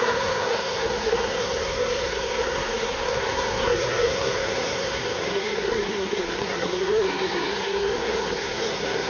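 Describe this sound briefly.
Racing quadcopter's brushless motors and 5x4 props whining as it flies, heard from its onboard camera: a steady buzzing whine of several close pitches that dip and rise together several times as the throttle changes.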